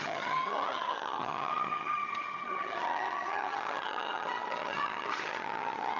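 Ice hockey game sounds: voices shouting over the play, with sharp clacks and thuds of sticks, puck and boards.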